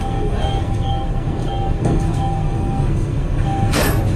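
Steady low rumble of room noise with a string of short, faint beeps. A soft click comes about halfway and a sharper click about four seconds in.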